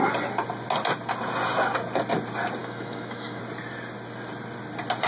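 A few light clicks and knocks with a soft rustle as the denim is handled and repositioned at the presser foot of a Singer 353 Genie sewing machine. The machine is not running.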